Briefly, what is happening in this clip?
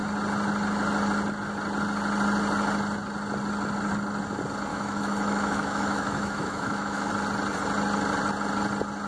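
Boom truck's engine idling steadily.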